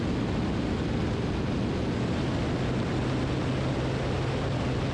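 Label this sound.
RC airplane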